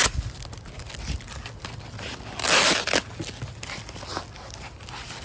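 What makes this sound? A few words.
plastic packaging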